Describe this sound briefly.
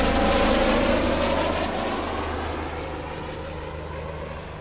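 Helicopter flying past.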